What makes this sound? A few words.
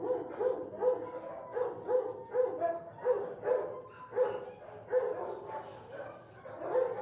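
dog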